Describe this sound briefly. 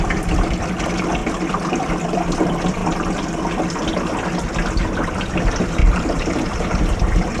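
Water running steadily through a vertical-flow trout hatchery incubator, with a steady low hum underneath.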